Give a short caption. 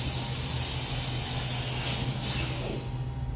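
M1A2 SEP V2 Abrams tank running with a steady low hum.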